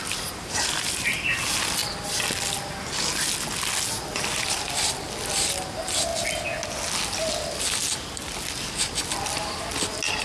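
Hands mashing and kneading cooked potatoes in a metal bowl: irregular soft squishing and crackling, with a single sharp tap near the end.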